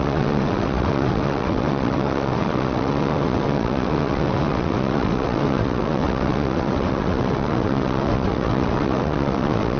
Oosterend Terschelling, Nederland - Netherlands, Terschelling, beach and wind sound
Quiet recording on the island Terschelling in the north of the Netherlands. Stereo recording with primo mics.
Fryslân, Nederland, July 2022